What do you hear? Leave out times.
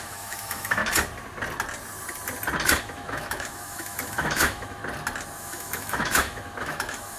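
Thompson automatic platen press running empty under its single-phase electric motor, clattering in a steady rhythm.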